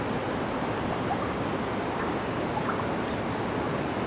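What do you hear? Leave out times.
Tropical forest ambience: a steady high insect drone with scattered faint ticks.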